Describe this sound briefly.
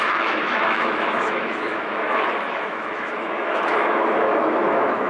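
Jet roar from a Sukhoi Su-27's twin AL-31F turbofan engines in display flight, with afterburners lit.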